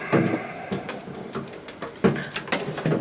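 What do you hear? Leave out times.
Scattered light clicks and knocks of handling: a PC power supply and its loose bundle of cables being moved about on a tabletop.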